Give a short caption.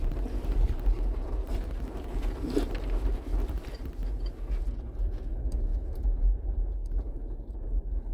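Low steady rumble of a 4x4 crawling along a gravel forest trail, heard from inside the cab.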